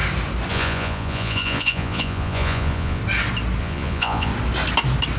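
Steel wheel wrench clinking against the wheel nuts of a container truck's ten-stud rear wheel as the nuts are undone by hand. A string of irregular sharp metal clinks sounds over a steady low hum.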